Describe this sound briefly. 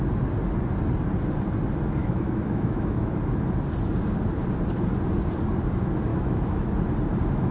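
Steady low rumble of tyres and engine heard inside a car's cabin while it drives at highway speed.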